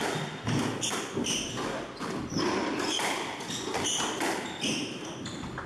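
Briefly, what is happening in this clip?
Squash rally: the ball cracking off rackets and the court walls in an irregular run of sharp hits that echo round the court, with quick footsteps and short high squeaks of shoes on the wooden floor.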